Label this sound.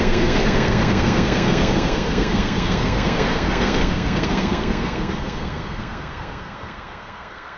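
siren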